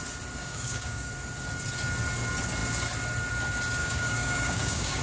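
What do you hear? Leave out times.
Steady drone of a longline fishing boat's engine and hydraulic machinery, with a constant thin high tone over it and scattered light metallic clicks from the longline snaps being handled on their rail.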